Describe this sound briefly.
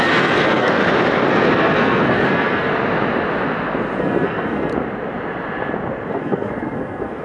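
Boeing 747-400ER freighter's four jet engines at takeoff power as the plane climbs out overhead.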